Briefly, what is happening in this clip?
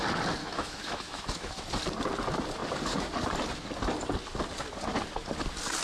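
Trek Slash mountain bike riding down a dirt trail: tyres rumbling over the ground, with many quick knocks and rattles from the bike over bumps.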